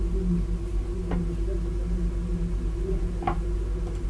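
Steady low electrical hum and background noise on the recording, with two faint clicks about two seconds apart.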